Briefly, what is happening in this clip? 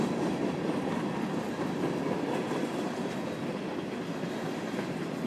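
Freight cars of a passing train rolling by.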